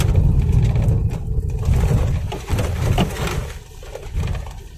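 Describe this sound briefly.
Road noise heard inside a moving car's cabin: a steady low rumble of tyres on a rough dirt road and the engine, with scattered small rattles.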